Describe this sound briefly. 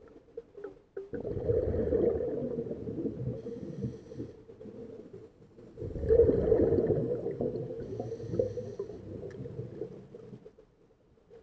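A scuba diver's exhaled bubbles from the regulator, heard underwater.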